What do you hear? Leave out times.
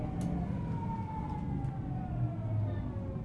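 Tokyu 2000 series train's VVVF inverter motor whine, several tones gliding steadily downward together as the train slows, over the rumble of the wheels on the track. A few sharp clicks sound through it.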